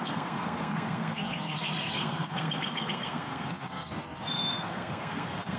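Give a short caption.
Songbirds singing and calling: short high whistles and chirps scattered throughout.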